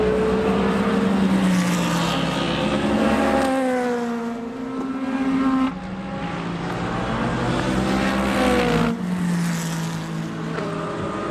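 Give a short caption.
Several race car engines running on track, one after another and overlapping as cars go by. Their notes rise and fall in pitch with throttle and gear changes.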